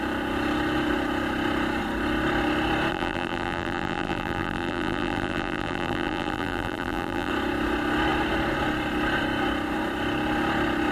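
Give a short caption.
A 1996 Yamaha Kodiak ATV's single-cylinder four-stroke engine running steadily on the throttle.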